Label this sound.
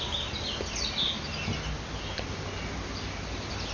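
cat paw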